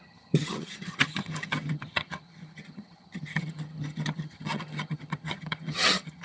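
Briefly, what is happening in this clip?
Plastic air-intake housing and rubber intake duct being pushed and worked back into place in the engine bay: irregular plastic clicks, knocks and rubbing.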